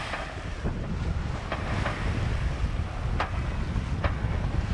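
Wind buffeting the microphone aboard a sailing yacht under way, over the rush of the sea, with a few short sharp clicks.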